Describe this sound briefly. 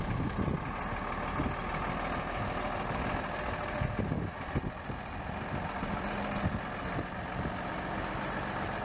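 Cummins 8.3-litre six-cylinder turbo diesel of a 1993 Ford L8000 yard truck running steadily, with uneven low thumps over it.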